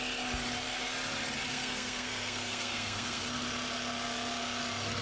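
Cordless reciprocating saw running steadily as it cuts through the steel exhaust pipe to remove the old catalytic converters, with a constant motor whine; it stops near the end.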